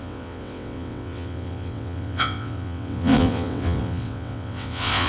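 Stainless-steel kitchen utensils handled on a stone counter: a sharp ringing metal clink, a couple of knocks, then a short scrape, over a low steady hum.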